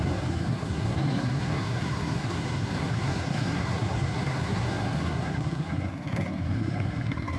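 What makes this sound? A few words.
tractor engine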